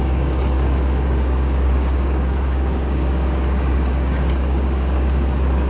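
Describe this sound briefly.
Diesel engine of a Kubota SVL90-2 compact track loader running steadily under load as it works a Harley power rake through loose topsoil.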